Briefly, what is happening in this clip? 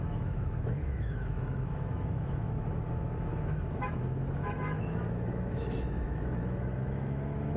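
City traffic with horns honking.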